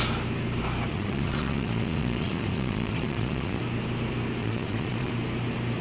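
Steady low electric hum of shop machinery, with a couple of faint clicks near the start as metal transmission parts are set down on the steel bench.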